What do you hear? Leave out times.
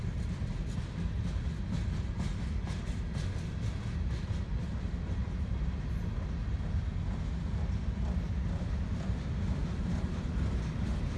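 Freight train of hopper cars rolling past close by: a steady heavy rumble of steel wheels on rail with clickety-clack over the rail joints.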